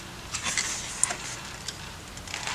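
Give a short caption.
Pages of a 72-page album photobook being turned by hand.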